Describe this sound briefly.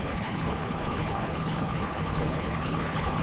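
A heavy engine running steadily under load.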